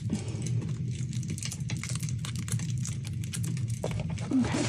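Light, irregular clicks and taps of a scrapbook page being handled and shifted in a 12x12 album while it is lined up to centre, over a steady low hum. A short vocal "mm" comes about four and a half seconds in.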